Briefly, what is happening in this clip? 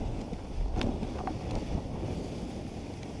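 Wooden dog sled running over a packed snow trail: the runners sliding and scraping on the snow, with wind noise on the microphone and a few sudden knocks along the way.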